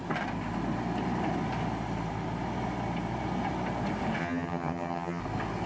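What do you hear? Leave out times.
JCB backhoe loader's diesel engine revving up and dropping back again and again as it works the front bucket into a pile of rocks and drives off loaded.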